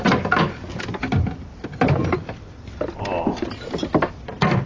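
Glass wine bottles knocking and clinking together in their case as they are handled and lifted out: a series of short, sharp clicks and knocks.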